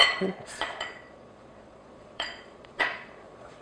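A metal utensil clinking against a glass mixing bowl while orange glaze is stirred: several short ringing clinks, the loudest near the start, then a pause and two more clinks later on.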